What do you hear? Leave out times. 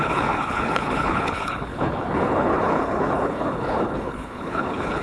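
Steady rushing wind and road noise from riding, with airflow buffeting the microphone; the level rises and falls without a break.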